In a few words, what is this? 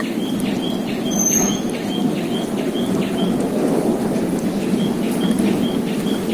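animal chirp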